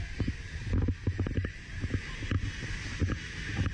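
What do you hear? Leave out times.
Wind buffeting the microphone in irregular gusts over the steady hiss and rumble of motor scooter traffic.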